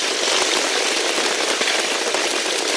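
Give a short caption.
Passenger train running, heard from an open coach door.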